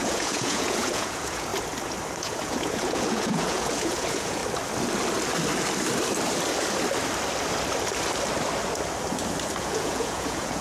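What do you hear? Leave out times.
Sea waves washing against a rocky shore.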